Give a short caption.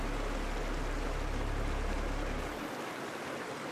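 Mountain stream rushing steadily.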